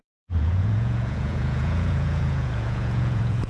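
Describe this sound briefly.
Off-road vehicle engines: an ATV engine revving.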